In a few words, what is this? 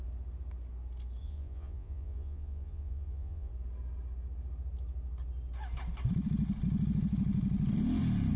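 motorcycle engine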